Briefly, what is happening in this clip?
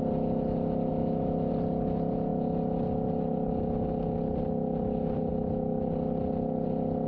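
Motorcycle engine running at a steady cruising speed, with a low rushing rumble underneath.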